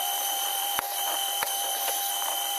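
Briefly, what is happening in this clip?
Electric cable-stripping machine running with a steady whine as single-core aluminium-armoured cable is fed through it, with occasional sharp knocks.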